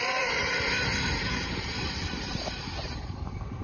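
A 1/7-scale RC car's motor whining hard under throttle as it climbs a sand dune, its pitch wavering and the sound fading steadily as the car pulls away up the slope. A high hiss with it drops away about three seconds in.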